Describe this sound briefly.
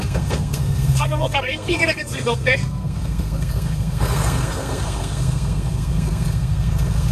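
A fishing boat's motor running with a steady low hum as it moves at trolling speed, with wind and sea noise.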